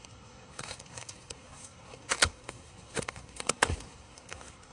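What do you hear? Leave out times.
Plastic food pouch crinkling and crackling as it is slit open with a knife and handled, in irregular short crackles.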